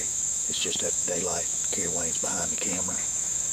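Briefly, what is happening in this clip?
A steady, high-pitched insect chorus rings on one unbroken note throughout.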